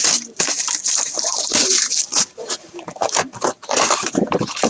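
Hands opening a cardboard trading-card hobby box and lifting out a stack of foil-wrapped card packs: irregular crinkling and rustling of the wrappers and cardboard, with one sharp snap a little under two seconds in.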